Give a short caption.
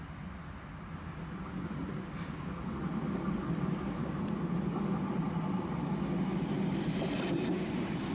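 DB ICE T (class 411) electric multiple unit passing close by.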